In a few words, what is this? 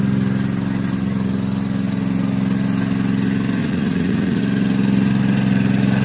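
power tiller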